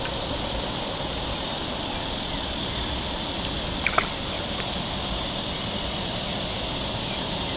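Insects buzzing steadily along the riverbank, with two short sharp sounds close together about halfway through.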